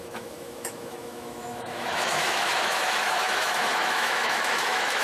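MTH Rail King O-gauge die-cast 4-8-4 Northern model steam locomotive running on the track, its wheels rattling and clicking on the rails. The sound swells about two seconds in as the train comes closer, then runs on steadily.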